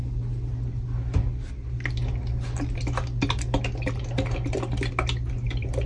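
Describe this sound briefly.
Hands handling crushed gym chalk and chalk blocks in a tray of powder.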